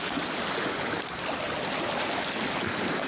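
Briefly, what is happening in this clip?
Surf washing and breaking against granite jetty rocks, a steady rushing noise with wind on the microphone.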